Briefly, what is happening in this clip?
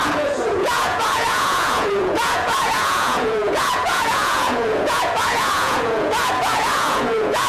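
A preacher praying aloud without a break in a loud, impassioned voice through a microphone, with a congregation praying aloud together beneath him.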